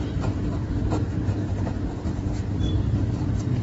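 Pen writing on paper: faint, short scratching strokes as words are written by hand.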